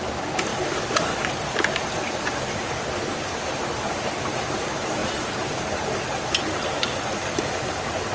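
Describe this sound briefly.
A small river running steadily over rocks.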